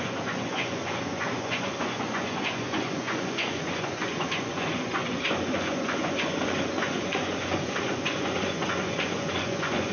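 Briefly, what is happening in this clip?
Sheet-fed offset printing press running steadily.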